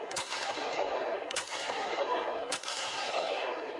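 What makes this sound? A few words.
gunshot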